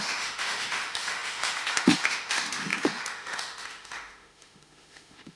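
Audience applauding, a dense patter of many hands clapping that dies away about four seconds in.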